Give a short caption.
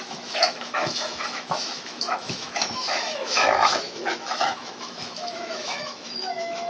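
A puppy and an adult dog play-wrestling: irregular scuffling and mouthing noises.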